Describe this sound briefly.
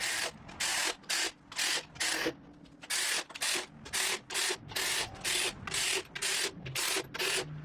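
Hand ratchet running cylinder head bolts down on a V8 engine.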